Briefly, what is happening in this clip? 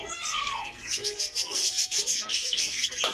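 Many aviary finches chirping together: rapid, overlapping high chirps, with a few lower calls among them.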